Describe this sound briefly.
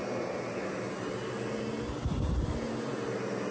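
Lindhaus Diamante vacuum cleaner running on carpet, a steady motor hum.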